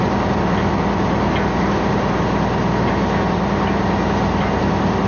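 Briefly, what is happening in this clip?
Steady low drone of a gravel carrier's diesel engine running as the ship manoeuvres, with a strong deep hum and even overtones that hold the same pitch throughout.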